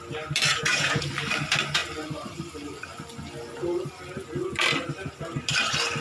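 A metal ladle scraping and clinking against a black iron kadhai as fried batata vadas are scooped out of the oil, in a few sharp bursts, over the steady crackle of the frying oil.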